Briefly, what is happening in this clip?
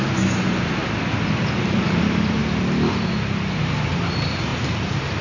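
Steady road traffic noise, with vehicle engines running close by.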